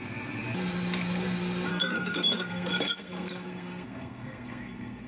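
A tall glass set down on a steel counter with a knock, then a quick run of ringing clinks as ice cubes drop into the glass, over a steady low hum.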